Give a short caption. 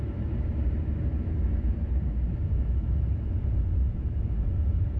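Inside the cabin of a narrow-gauge Feve diesel multiple unit under way: a steady diesel drone with the rumble of wheels on the track.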